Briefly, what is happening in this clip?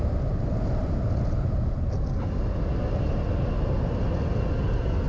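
Steady wind rush and engine noise of a Cessna 140 landing, heard on a camera mounted outside on the wing strut, from final approach to the landing roll on the runway. A faint steady whine comes in during the roll-out.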